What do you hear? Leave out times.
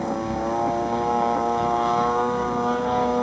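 Engine and propeller of a radio-controlled aerobatic model airplane droning overhead.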